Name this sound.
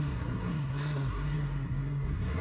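snowmobile engine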